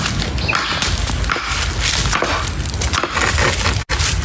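A blade hacking into a young giant bamboo shoot at the base of the clump to cut it free: sharp woody chops about five times, a little under a second apart.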